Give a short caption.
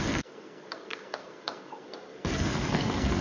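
Pot of green bananas boiling on a stovetop burner.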